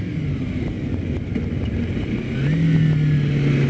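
Kawasaki Ninja 250R's parallel-twin engine running on its stock exhaust while under way; a little over halfway through its pitch rises and it gets louder, then holds steady.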